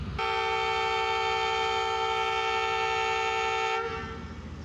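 Air horn of a ZCU-30 diesel-electric locomotive sounding one long steady blast, signalling its departure, over the low rumble of its diesel engine. The horn starts about half a second in and dies away about four seconds in, leaving the engine rumble.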